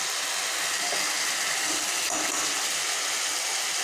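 Tomato and shallot masala sizzling in a stainless steel kadai, a steady frying hiss, with two light clinks a little past halfway.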